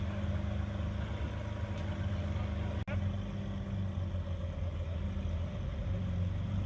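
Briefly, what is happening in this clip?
Lamborghini Aventador's V12 engine idling steadily with a deep, even drone, without clear revving.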